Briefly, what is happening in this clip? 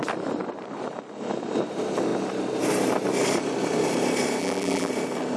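Quad bike engine running under way on the road, with steady engine drone and a hiss of wind and road noise.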